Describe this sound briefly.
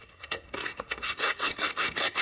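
Hand saw cutting through a stick of firewood.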